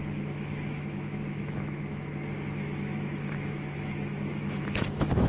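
Steady low hum with faint room noise, then a quick cluster of sharp knocks and scrapes near the end.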